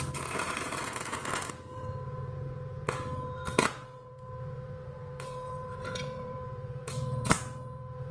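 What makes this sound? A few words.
welding machine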